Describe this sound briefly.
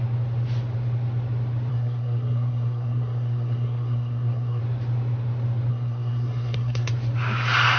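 A steady low background hum, with a few faint light ticks from pen and paper.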